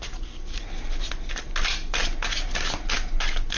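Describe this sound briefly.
A deck of tarot cards being shuffled in the hands.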